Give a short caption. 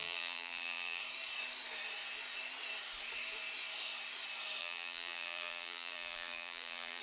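Cordless drill spinning a round brush attachment against a carpet floor mat: a steady motor hum over the scrubbing hiss of bristles on carpet fibres, agitating freshly sprayed carpet cleaner into the pile.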